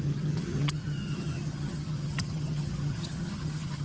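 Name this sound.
vehicle engine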